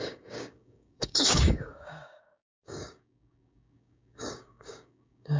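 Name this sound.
sneeze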